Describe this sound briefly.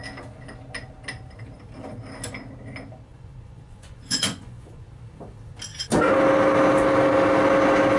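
A few sharp clicks and taps of small metal parts and a vernier caliper being handled.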